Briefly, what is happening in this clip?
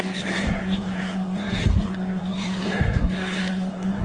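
Number 9 carving gouge cutting chips from a hand-held wooden carving blank: faint, short scraping cuts over a steady low hum.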